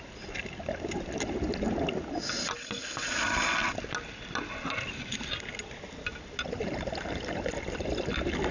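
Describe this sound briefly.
Scuba diver breathing through a regulator underwater.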